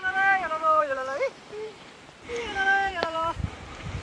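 Two drawn-out, wavering voice-like calls, each lasting about a second or more, with a brief faint one between them and a sharp click near the end of the second.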